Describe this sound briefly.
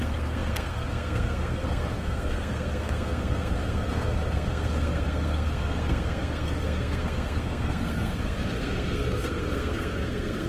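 Road vehicle noise.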